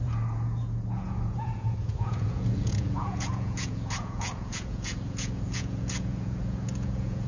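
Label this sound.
ratcheting screwdriver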